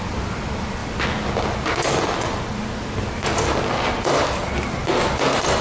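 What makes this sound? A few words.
camera handling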